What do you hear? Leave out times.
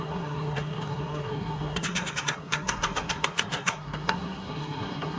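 Hammer striking a freshly welded steel pipe joint in quick runs of sharp metallic taps.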